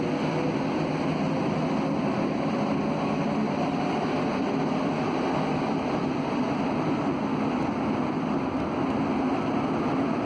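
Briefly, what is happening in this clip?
Alsthom NS 74 rubber-tyred electric metro train running at speed through a tunnel, heard from inside the car: a steady rush of tyre and running noise with a faint low motor hum.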